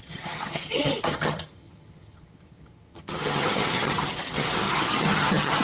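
Plastic bag and bubble wrap crinkling and rustling as they are handled, starting about three seconds in after a short stretch of near silence.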